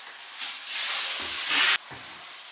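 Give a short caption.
A broom sweeping bare wooden floorboards.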